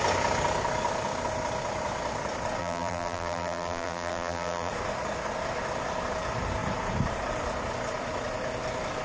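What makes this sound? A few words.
truck engine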